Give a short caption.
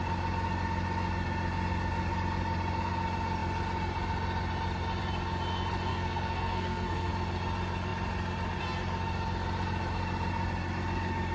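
BMW K1600 GTL's inline-six engine idling steadily, with a constant hum and a whine that holds one pitch.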